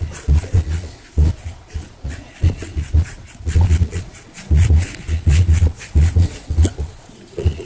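A black Labrador panting in quick, uneven puffs, about three a second at its fastest, with short pauses between runs.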